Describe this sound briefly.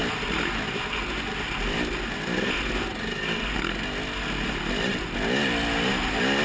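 Off-road motorcycle engine being ridden hard, its revs rising and falling over and over as the throttle is worked and gears change. A single sharp knock comes late on.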